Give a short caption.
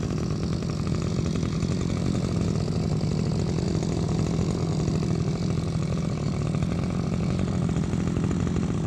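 Small two-stroke engine of a Maruyama 32cc brush cutter running steadily.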